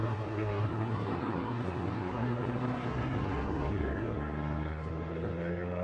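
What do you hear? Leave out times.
Cars' engines running hard on a race track, more than one engine note at once, pitch climbing slowly.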